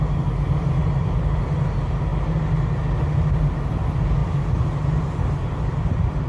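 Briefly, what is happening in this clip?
E5 series Shinkansen bullet train passing along the elevated line.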